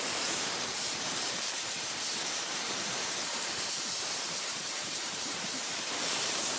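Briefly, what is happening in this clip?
High-pressure water jet from a pressure-washer lance hissing inside a steam boiler during a washout.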